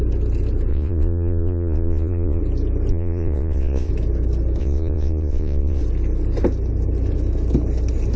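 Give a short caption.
Boat engine running steadily with a low, even rumble, with a few scattered knocks and clicks on the deck.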